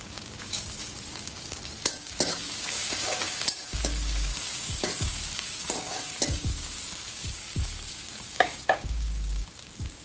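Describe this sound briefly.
Cumin, fenugreek, curry leaves and green chilli sizzling in hot oil in an aluminium kadhai, with a steady frying hiss.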